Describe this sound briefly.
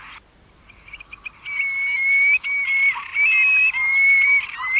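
Shrill wild animal calls.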